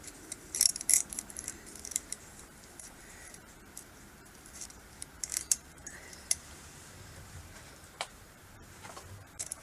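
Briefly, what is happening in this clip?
Slip-joint pliers gripping and twisting steel tie wire around galvanized kennel posts.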